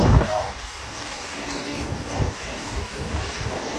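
Flip-flop footsteps on a concrete floor with phone handling knocks, over a steady low rumble.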